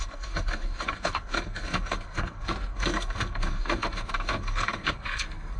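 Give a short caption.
Screwdriver working screws out of a plastic steering-column shroud: an irregular run of small clicks, taps and scrapes of metal on screw heads and plastic trim.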